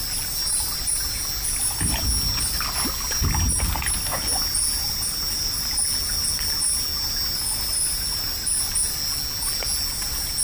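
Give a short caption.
Night insect chorus.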